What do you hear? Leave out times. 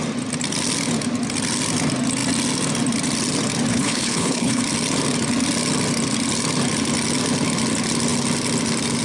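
Supercharged engine of a mini rod pulling tractor running at full throttle under load, its pitch wavering as it pulls.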